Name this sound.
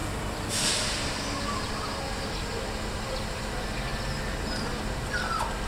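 dog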